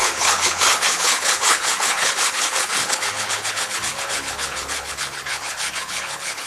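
Hand sanding the inside edge of a plastic truck grille with a sanding pad: a quick, even run of rubbing strokes, about five a second.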